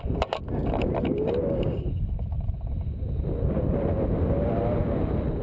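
Airflow buffeting an action camera's microphone in flight on a tandem paraglider: a steady low rumbling roar, with a quick run of clicks in the first second and a faint wavering tone over the rumble in the middle.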